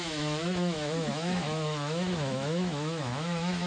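Dirt bike engine revving up and down over and over, about twice a second, as the rider works the throttle to get the bike up a steep dirt climb.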